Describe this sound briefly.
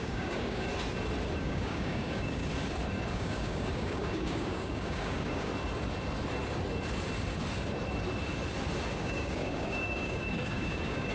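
Freight cars rolling past close by: a steady rumble of steel wheels on rail with clickety-clack over the rail joints. A thin, high steady squeal from the wheels holds through much of it.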